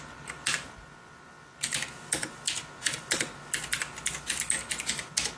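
Typing on a Z-88 mechanical keyboard: a few separate key clicks, a pause of about a second, then a steady run of keystrokes at about four a second.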